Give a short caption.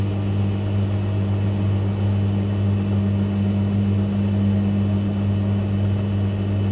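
AEG Lavamat 76850 front-loading washing machine in its wash phase, drum turning with sudsy water: a steady low motor hum.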